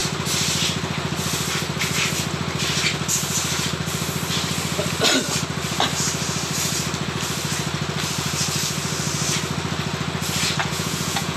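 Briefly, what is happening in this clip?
A machine running steadily with a low, even hum throughout, under frequent light clicks and rubbing of metal parts as a motorcycle rear wheel and brake caliper bracket are handled.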